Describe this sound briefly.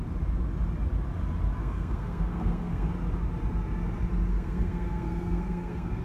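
Car driving slowly, heard from inside the cabin.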